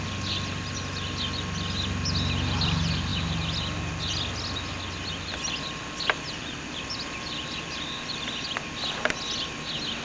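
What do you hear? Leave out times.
Small birds chirping over and over through the whole stretch.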